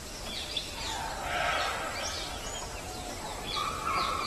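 Forest ambience of several birds chirping with short quick calls over a soft background hiss, with one longer held whistle near the end.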